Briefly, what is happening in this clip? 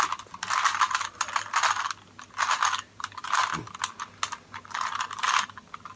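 Rubik's cube being turned by hand: quick runs of plastic clicking as the layers are twisted.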